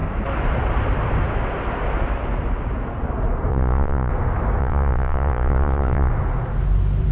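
Wind and rain rushing over the microphone at the front of a moving double-decker sightseeing bus's upper deck, a dense, loud buffeting, with a deeper rumble of the bus coming in near the end.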